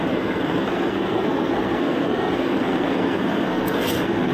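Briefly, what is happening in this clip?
Steady rushing background noise.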